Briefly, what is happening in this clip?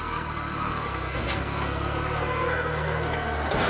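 Mahindra eMax compact tractor's diesel engine running, its note stepping up and down as it is throttled.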